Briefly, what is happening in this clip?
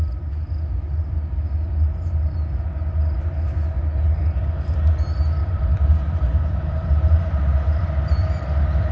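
Diesel-electric freight locomotives' engines rumbling deep and steady with a whine above, growing gradually louder as they approach.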